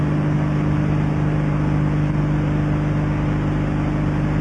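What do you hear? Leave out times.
A steady low electrical hum over constant hiss, the background noise of an old videotape soundtrack.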